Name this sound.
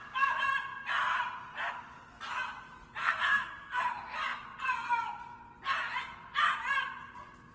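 dog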